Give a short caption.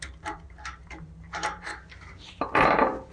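Scattered metal clicks and taps as the rusty spring scale's hook and case are worked with locking pliers in a vise.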